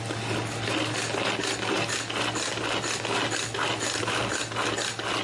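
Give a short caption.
Hand-pulled string chopper being yanked over and over.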